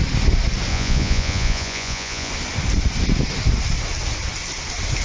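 Heavy rain pouring down steadily, with a low, uneven rumble of wind gusting on the microphone.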